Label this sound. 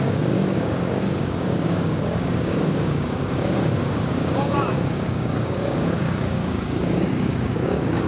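motorcycle engine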